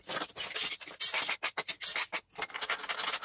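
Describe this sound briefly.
Metal bench hand plane shaving a thin wooden strip.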